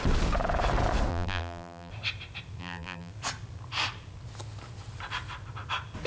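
Heavy, rasping breathing sounds with a loud thump about half a second in. A run of sharp, irregular clicks and taps follows, and the loud breathing returns near the end.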